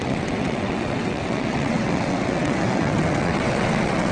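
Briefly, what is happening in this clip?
Small surf waves breaking and washing up over a sandy beach.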